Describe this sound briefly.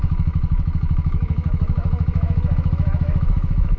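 Motorcycle engine running steadily under way, heard from the rider's seat: a low, even beat with no change in pitch.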